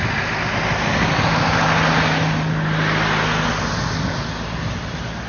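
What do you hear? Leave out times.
A car passing by.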